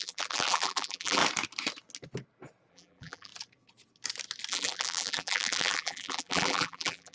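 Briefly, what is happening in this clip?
Foil trading card pack wrappers crinkling and tearing as packs are opened, mixed with the clicks and slides of cards being handled and flicked through. It comes in several spells of crackle with short quiet gaps between them.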